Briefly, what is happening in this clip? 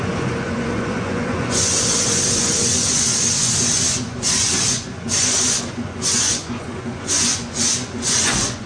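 Akasawa Forest Railway's narrow-gauge train running slowly, heard from an open passenger car: the small locomotive's engine and a steady rolling rumble, with wheels clicking over rail joints.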